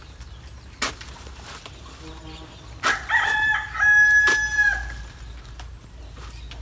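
A rooster crowing once, a call of about two seconds starting about halfway through, held steady in the middle before falling away. A few sharp knocks sound around it.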